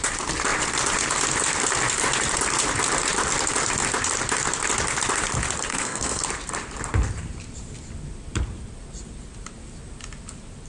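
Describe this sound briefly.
Audience applauding in a large hall.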